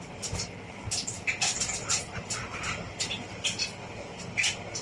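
Raw chicken drumsticks being pressed and turned by hand in a plate of dry breading: irregular, scratchy little crackles.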